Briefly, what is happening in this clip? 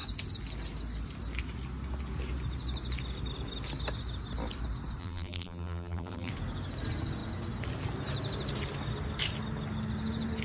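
Insects chirring outdoors.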